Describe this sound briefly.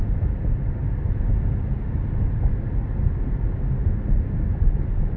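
Steady low road and engine rumble of a car driving at about 27 mph, heard inside the cabin.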